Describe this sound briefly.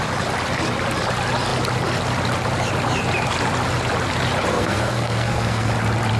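Yamaha SHO four-stroke outboard idling as a bass boat comes in slowly: a steady low hum with water churning at the stern, growing louder as the boat nears.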